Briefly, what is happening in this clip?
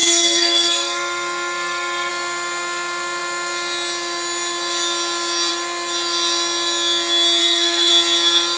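Small table saw running with a steady motor whine, ripping pine boards.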